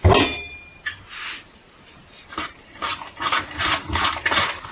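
A sharp metallic clink that rings briefly near the start, then a quick, even run of stirring strokes, about five a second, as a spoon mixes thick cake batter in a metal mixing bowl.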